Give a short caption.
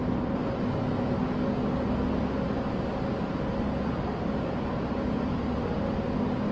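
Steady machinery hum with a low rumble and a few held tones, unchanging throughout.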